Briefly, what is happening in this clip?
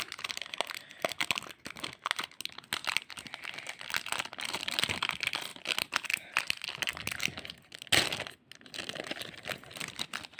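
Foil Pokémon card booster-pack wrappers crinkling as they are handled and torn open, alongside cards being handled. The crinkling is near-continuous with many small crackles and a few brief pauses.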